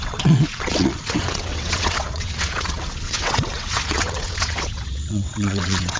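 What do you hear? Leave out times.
Water splashing and sloshing among scattered short knocks and rustles, over a steady low rumble.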